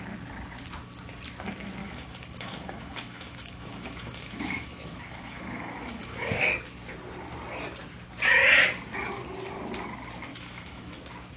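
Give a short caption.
Six-week-old Bugg puppies playing.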